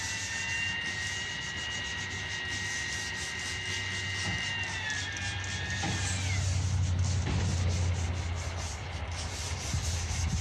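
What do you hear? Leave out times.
Hand rubbing of a garden tractor's painted sheet-metal hood with a pad, a fast, steady scrubbing of short strokes.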